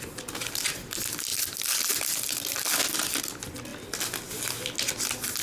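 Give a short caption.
Foil wrappers of trading-card packs being torn open and crinkled, one pack after another.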